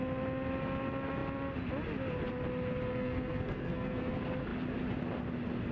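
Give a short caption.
Motorcycle engine running steadily at highway cruising speed over wind rush.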